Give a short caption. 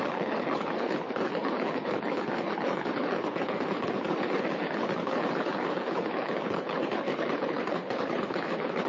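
Fireworks going off in a dense, unbroken barrage of crackling pops and bangs.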